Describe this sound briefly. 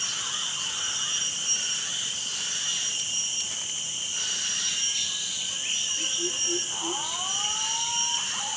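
A steady, high-pitched chorus of insects, probably cicadas, drones throughout.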